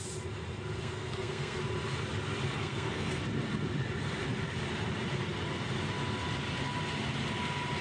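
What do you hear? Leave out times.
Modernised EN57ALc electric multiple unit running past on the rails: a rumble of wheels and running gear that swells as it comes close and fades as it moves away.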